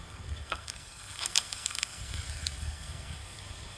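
A few light clicks and knocks of a wooden spoon against a ceramic plate as creamed leeks are spooned out, over a faint steady hiss.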